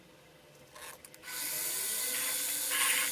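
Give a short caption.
Small metal lathe turning a metal part: three stretches of hissing cutting noise as the tool feeds into the spinning workpiece, with quieter pauses between them that hold scattered clicks and taps.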